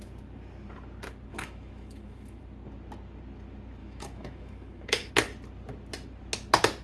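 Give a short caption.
Lids being pressed onto freezer-meal food containers and the containers shifted about on a counter: scattered sharp clicks and knocks.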